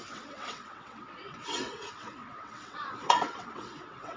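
Metal cookware clinking and knocking as pots and pans are handled, with one sharp metallic clink a little before the end.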